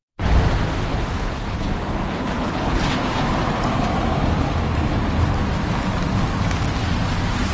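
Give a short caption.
Steady wet-weather street noise: an even hiss of rain on wet pavement, with wind rumbling on the microphone.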